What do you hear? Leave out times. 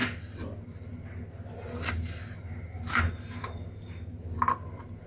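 Kitchen knife chopping peeled tomatoes on a plastic cutting board: about a dozen irregularly spaced sharp taps of the blade striking the board.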